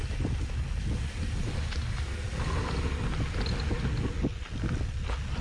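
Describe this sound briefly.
Wind buffeting the microphone over the rumble of mountain bike tyres rolling on a dirt singletrack, with scattered clicks and rattles from the bike over the rough ground.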